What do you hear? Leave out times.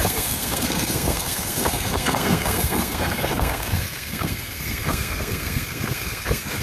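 Oxy-fuel brazing torch flame hissing steadily as copper refrigerant line joints on a walk-in cooler compressor are brazed.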